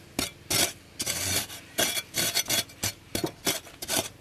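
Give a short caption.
Short, sharp scraping or striking strokes, repeated by hand.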